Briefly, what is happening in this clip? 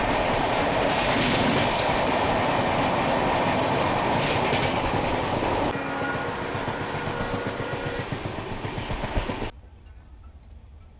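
Loud running noise of the Saraighat Express's coaches at speed, heard from the open doorway: a rushing rumble of wheels on rail with repeated clickety-clack over the rail joints.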